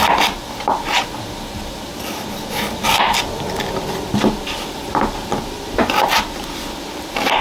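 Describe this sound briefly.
A chef's knife chops sliced leeks on a cutting board in quick, steady strokes.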